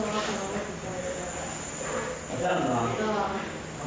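A steady high-pitched hiss, with faint voices talking in the background.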